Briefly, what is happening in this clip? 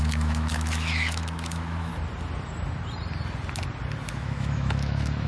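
Low, steady rumble of road-traffic engines on the roundabout.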